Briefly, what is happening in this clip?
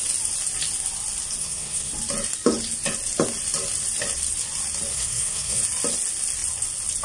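Sliced onions and garlic frying in a wok: a steady sizzle with many small crackles and pops throughout.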